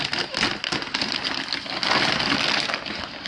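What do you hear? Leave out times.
Plastic wrapping on a compressed mattress crinkling and crackling irregularly as it is handled and cut open with scissors.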